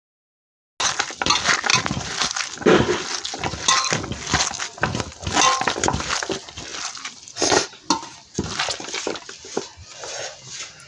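Hand mixing and squeezing grated raw mango with herbs in a stainless steel bowl: an irregular run of knocks and scrapes against the metal, starting about a second in and dying down after about eight seconds.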